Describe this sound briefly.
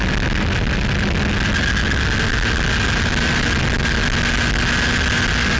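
Kawasaki Ninja motorcycle running steadily at road speed, its engine note mixed with heavy wind rush on the fairing-mounted camera's microphone.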